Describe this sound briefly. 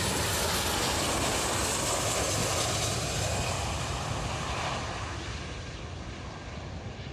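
Jet engines of a Smartwings Boeing 737 passing low overhead on approach with its gear down.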